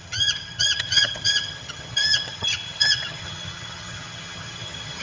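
Bald eagle calling: a quick series of about seven high, piping notes over about three seconds. Fainter calls start again near the end.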